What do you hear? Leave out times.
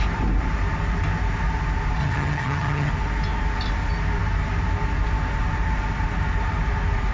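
Powder coating booth equipment and electrostatic powder gun running while spraying enamel powder.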